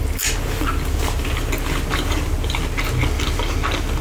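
Person chewing a mouthful of food, soft wet mouth sounds with a single sharp click about half a second in.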